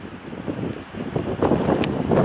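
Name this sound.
wind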